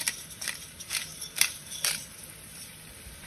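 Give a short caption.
Hand-twisted pepper grinder cracking peppercorns.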